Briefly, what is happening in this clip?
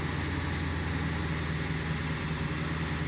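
A 2001 Ford F550 rollback tow truck's engine running at a steady idle.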